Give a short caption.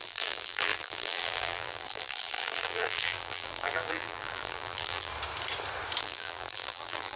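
Armoured sword sparring: weapons striking shields and armour, with rattling mail and plate.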